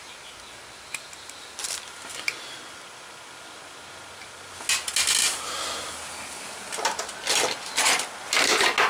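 Metal hand tools clicking and clattering against each other on a workbench as they are rummaged through. The first half is quiet with a few faint clicks; the clatter starts about four and a half seconds in and gets busier near the end.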